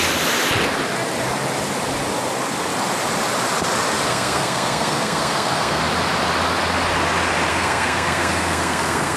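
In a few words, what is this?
floodwater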